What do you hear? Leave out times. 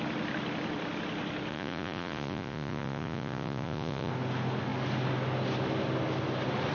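Inboard engine of a vintage mahogany runabout running at speed over rushing water and spray.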